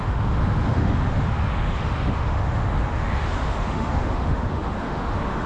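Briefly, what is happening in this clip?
Steady driving noise of a car on the road.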